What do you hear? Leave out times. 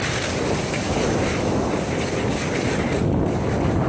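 Wind rushing over a handheld phone's microphone during a downhill ski run, mixed with the skis sliding and hissing over packed snow, swelling and easing as the turns go.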